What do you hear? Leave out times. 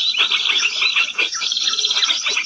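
Dense, continuous high-pitched bird chirping and twittering.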